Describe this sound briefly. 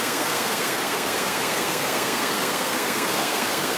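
Whitewater river rapids rushing over rocks: a loud, steady wash of water noise.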